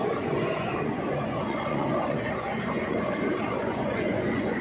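Truck engine running steadily at low revs.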